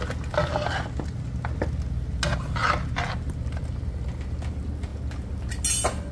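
A metal ladle stirring and scraping through beef curry in a large metal pot, with scattered clinks against the pot's sides. Near the end comes a louder clatter as the metal lid is set on the pot.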